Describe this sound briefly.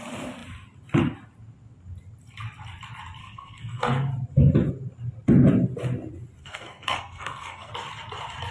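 Plastic containers, a lid and a spoon being handled while infant milk formula is mixed: a series of knocks and clatters.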